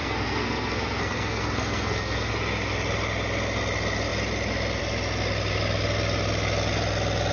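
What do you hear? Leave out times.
Heavy diesel machinery running steadily: a crawler bulldozer and a logging truck working together on a muddy logging track.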